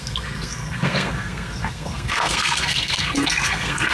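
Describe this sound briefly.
Water sloshing and splashing in a plastic bucket as taro stalks are dipped and rubbed clean by hand, in irregular swishes.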